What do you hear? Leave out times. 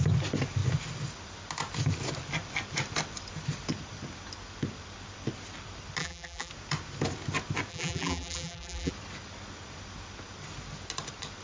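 Scattered small clicks and taps of a smartphone being taken apart by hand: a flex-cable connector is pried off the mainboard.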